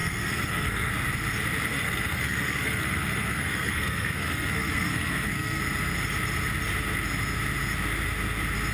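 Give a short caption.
Light aircraft's engine running steadily in flight, mixed with wind rushing over an externally mounted microphone; the sound stays loud and even throughout.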